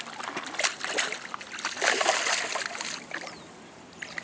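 A hooked carp splashing and thrashing at the water's surface as it is played in, with the loudest splashing about two to three seconds in.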